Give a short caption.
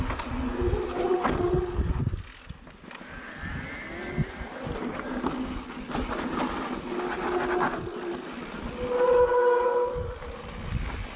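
Wind on the microphone and the rattle and crunch of a Specialized Turbo Levo electric mountain bike riding fast over a rough dirt trail, with short humming tones a few times.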